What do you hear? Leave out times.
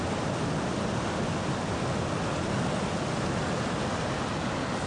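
Fast river rapids rushing close by: a steady, unbroken rush of churning water.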